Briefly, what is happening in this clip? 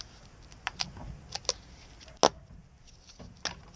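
Gorilla tape being pulled off its roll and wound around a bike rack hold-down arm: scattered sharp crackles and clicks.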